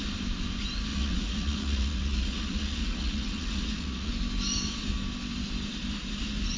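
Steady low background rumble with a faint even hum, and a few faint, short high chirps about a second in, a little past the middle and near the end.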